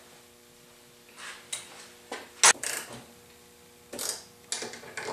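Metal clinks and clicks of a wrench and engine parts being handled on a workbench, an irregular run of short knocks starting about one and a half seconds in, the sharpest one a little before the middle.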